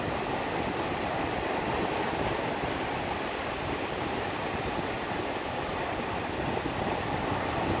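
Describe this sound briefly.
Black Sea surf breaking and washing up a sandy beach.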